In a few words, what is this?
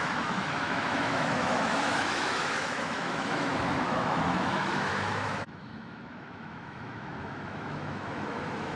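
car traffic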